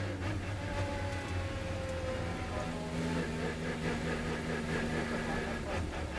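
Lamborghini Huracán race car's V10 engine running at low speed as the car slows, heard from inside the cabin as a steady low drone whose pitch eases down slightly.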